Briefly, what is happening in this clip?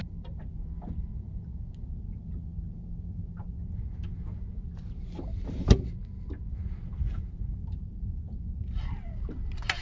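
Water sloshing and lapping against the hull of a small aluminium boat, with a few sharp knocks.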